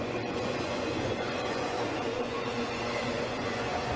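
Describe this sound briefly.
Freight locomotive horn giving a horn salute.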